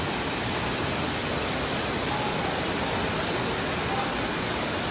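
Steady rushing water of an indoor water park, an even hiss that doesn't change, with faint voices in the distance.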